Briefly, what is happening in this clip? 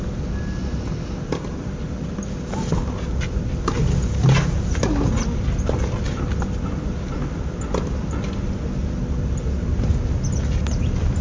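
Tennis rally on a clay court.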